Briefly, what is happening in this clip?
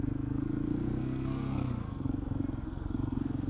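Husqvarna 701's single-cylinder engine running under throttle.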